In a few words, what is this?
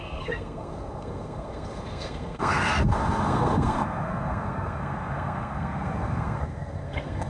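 animal call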